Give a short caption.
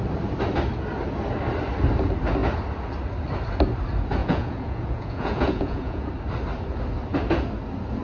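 Ome Line electric commuter train running along the track, heard from inside the front cab: a steady running hum with two held tones and a low rumble.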